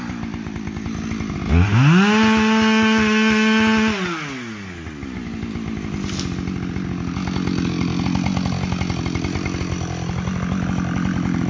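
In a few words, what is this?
chainsaw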